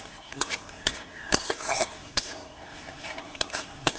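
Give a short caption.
A metal spatula stirring and scraping ground helencha greens around an aluminium kadai.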